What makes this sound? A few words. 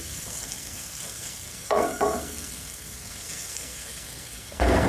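frying bacon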